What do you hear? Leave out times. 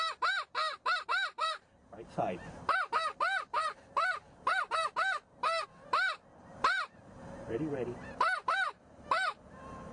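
Snow goose call blown in long runs of short, high honks, each rising and falling in pitch.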